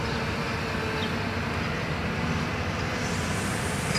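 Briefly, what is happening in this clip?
Steady low mechanical drone with a few light clicks and taps scattered through it.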